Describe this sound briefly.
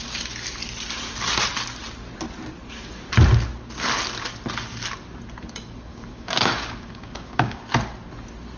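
Plastic food packaging crinkling as it is handled and pushed aside on a table, with a few knocks.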